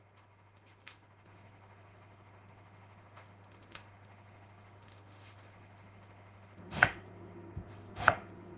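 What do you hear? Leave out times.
Chef's knife cutting on a wooden cutting board. First come a few separate cuts through an onion with a steady low hum behind them.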